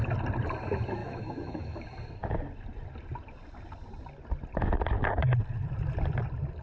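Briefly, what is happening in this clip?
Scuba diver breathing through a regulator underwater: long spells of exhaled bubbles rumbling and gurgling out of the exhaust valve, alternating with the shorter hiss of inhalation, several breath cycles in a row.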